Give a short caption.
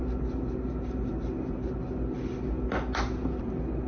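A seasoning shaker is shaken over a bowl of chicken wings, giving a rapid run of faint taps.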